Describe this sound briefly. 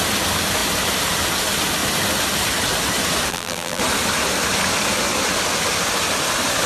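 Waterfall cascading down rock ledges and splashing into a pond: a steady, even rush of falling water.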